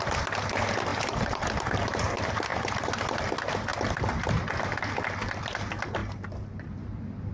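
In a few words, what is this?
crowd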